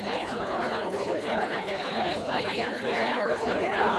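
Many people talking at once: overlapping conversations from several groups, with no break.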